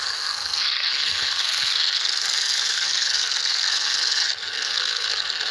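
Small electric motor and gearing of a homemade toy tractor running flat out in a steady high whir, with a short dip about four and a half seconds in. The tractor is straining against a heavily loaded trolley, its rear wheels spinning in loose dirt without pulling it free.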